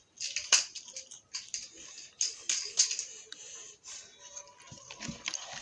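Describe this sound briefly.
Close-up chewing of a crisp wafer biscuit: irregular crackly crunches and wet mouth noises.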